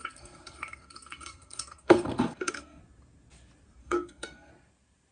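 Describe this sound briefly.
Dishes, glassware and utensils clinking and knocking on a hard surface in small, scattered handling sounds, some with a brief ring.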